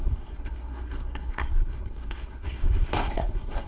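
Cardboard trading-card hobby box being handled, with short rustles and clicks and a louder rustle about three seconds in, over a steady low hum.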